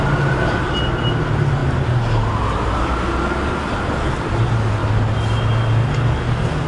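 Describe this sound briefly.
City traffic: motor vehicle engines running and passing close by.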